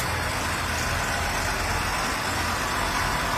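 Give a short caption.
A column of large farm tractors driving past one after another, their diesel engines running steadily with a low rumble.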